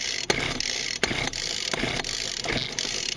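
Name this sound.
small engine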